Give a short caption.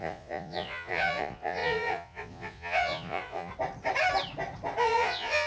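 Chickens clucking and calling, a continuous stream of short calls, many of them sliding down in pitch.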